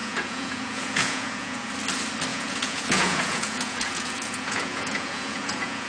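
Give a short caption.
Volvo tracked excavator's diesel engine running steadily in the distance, with several sharp cracks and snaps of wood and roots breaking as the machine works the tree.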